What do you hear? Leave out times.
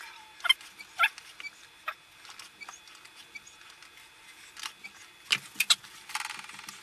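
Hand-lever pressure pump of a watch depth-test tank being worked stroke after stroke, giving an irregular run of sharp clicks and clacks.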